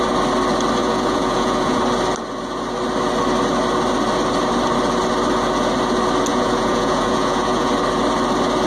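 Steady machine hum with a faint constant tone, and a single sharp click about two seconds in.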